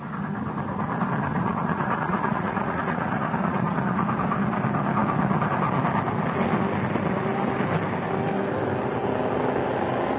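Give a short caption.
Steam locomotive running at speed, a dense steady rush of train noise.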